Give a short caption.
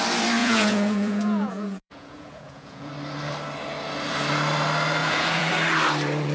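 A succession of rally cars taking a tight hairpin, each engine revving hard and rising and falling in pitch through the gear changes as the car accelerates out of the corner.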